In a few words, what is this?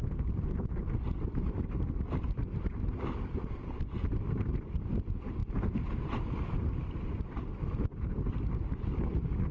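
wind and water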